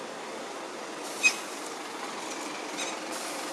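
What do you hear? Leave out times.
Street sound at a bus stop: a steady hum of city buses and traffic, with several short, sharp chirps over it.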